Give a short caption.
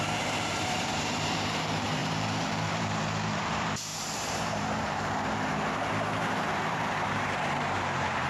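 Steady road traffic at a busy intersection: cars and trucks driving through and idling, with a low diesel engine hum underneath.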